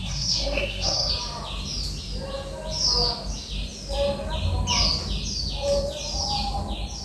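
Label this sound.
bird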